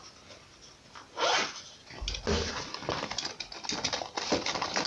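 Packaging of a model kit's decal sheet being torn open and crinkled by hand. A soft rustle comes about one and a half seconds in, then a dense run of sharp crackles and snaps, loudest just before the end.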